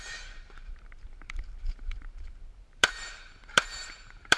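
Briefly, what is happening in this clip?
Semi-automatic pistol fired in rapid strings of shots, about twenty in all.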